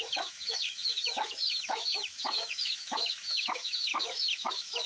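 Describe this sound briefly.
Chickens clucking over and over.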